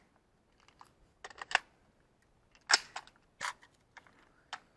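An AR-15 rifle being handled after a light-strike misfire, giving sharp metallic clicks and clacks. There is a quick run of clicks near two seconds in, the loudest clack about three seconds in, and two more after it.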